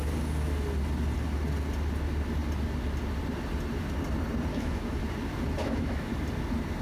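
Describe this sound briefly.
Class 170 Turbostar's underfloor inline-six four-stroke turbo diesel engine running under the train, heard from inside the passenger saloon as a steady low drone.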